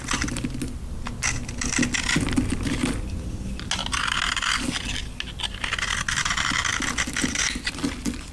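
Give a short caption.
A knife blade shaving and scraping a bar of old, dried-out vintage soap in repeated strokes, the dry soap crunching as flakes break away, with many sharp little crackling clicks.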